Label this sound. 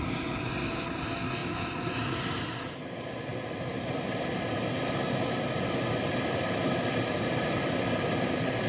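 jet turbine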